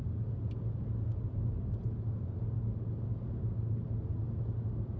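Steady low rumble of road and engine noise inside a car cabin at motorway speed, with a couple of faint clicks in the first two seconds.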